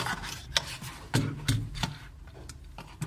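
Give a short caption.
Hands opening a cardboard box and handling a plastic and metal selfie stick with a fold-out tripod: rustling card and plastic with scattered clicks, rattles and scrapes.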